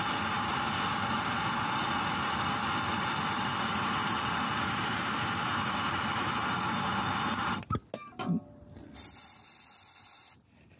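Handheld blowtorch flame running steadily as it heats a rusted-in exhaust temperature sensor to free it. It cuts off abruptly about eight seconds in, followed by a few knocks and a short hiss of penetrating oil sprayed from an aerosol can.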